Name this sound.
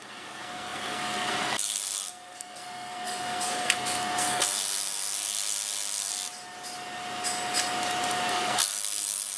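impact wrench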